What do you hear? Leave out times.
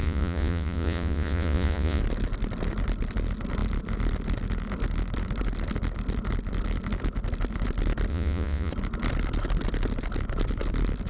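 Mountain bike riding fast over a gravel trail: steady wind on the microphone with tyre rumble and rattle.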